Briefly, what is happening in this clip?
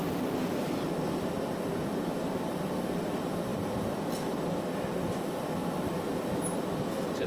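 Steady roar of a glassblowing glory hole's burner.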